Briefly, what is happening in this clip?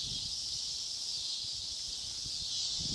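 A steady, high-pitched chorus of insects, with faint low rustling and handling noise underneath.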